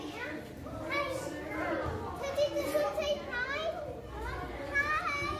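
Several children talking and calling out over one another, their voices high-pitched and overlapping.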